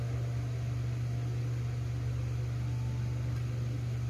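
Steady low hum at an even level throughout.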